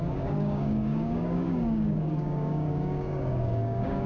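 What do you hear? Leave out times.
Onboard sound of a small rally car's engine driven hard on a gravel stage, its pitch climbing and dropping again and again with gear changes and lifts off the throttle.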